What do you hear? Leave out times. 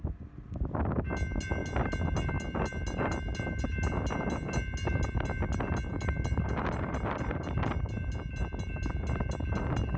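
WRRS mechanical railroad crossing bell ringing with rapid, even strikes as the crossing activates to warn of an approaching train.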